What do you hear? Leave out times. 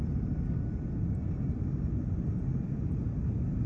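Steady low rumble of engine and airflow inside an airliner's cabin on final approach.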